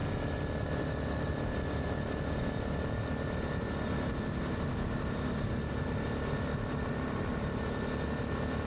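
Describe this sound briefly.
ATV engine running at a steady cruising speed while riding along a trail, with tyre and wind noise mixed in.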